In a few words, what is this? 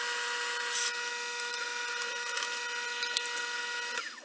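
lathe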